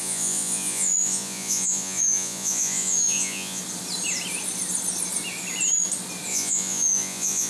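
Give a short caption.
Outdoor ambience of small birds chirping: many short, high calls in irregular clusters, over a steady low hum.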